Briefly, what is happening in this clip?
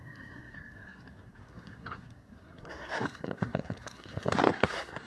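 Handling and rustling of papers being set alight.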